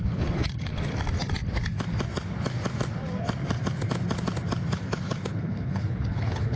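Airsoft gunfire during a game: many sharp, irregular cracks and clicks of BB guns firing and pellets striking, thickest in the middle, over a steady low rumble and faint distant voices.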